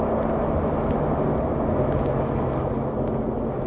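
Steady road noise of a car driving on a slushy, snow-covered highway: tyres running through slush under a low, even engine hum, with faint light ticks now and then.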